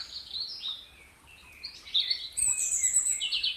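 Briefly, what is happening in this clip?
Several small songbirds singing and calling at once: overlapping bouts of quick chirps and trilled phrases, with short pauses between bouts.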